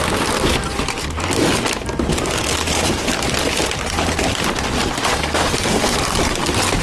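Crumpled continuous-feed printer paper with perforated tractor edges crinkling and rustling continuously as handfuls are lifted and squeezed out of a cardboard box.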